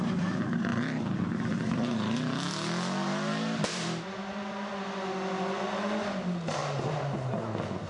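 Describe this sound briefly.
Rally cars passing at speed one after another, engines revving hard and dropping in pitch at each gear change or lift, with tyre noise from the road surface.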